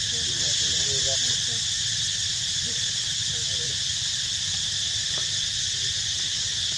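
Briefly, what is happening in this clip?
Insects droning in a steady, high, continuous chorus, over a low rumble underneath.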